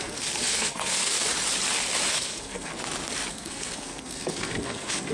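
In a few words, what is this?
firewood loading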